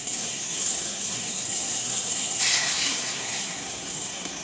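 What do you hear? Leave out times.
A jackhammer breaking up platform concrete, running continuously as a fast, even rattle of impacts.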